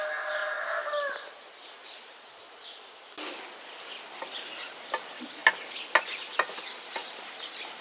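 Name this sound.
rooster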